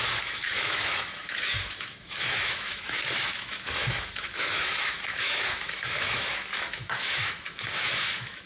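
Bare hands squishing and kneading raw ground beef and sausage with eggs and crushed saltine crackers in a plastic bowl: wet squelching strokes, irregular, about one or two a second.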